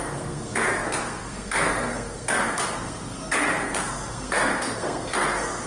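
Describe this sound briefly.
Table tennis ball clicking off rubber-faced paddles and bouncing on the table in a steady rally.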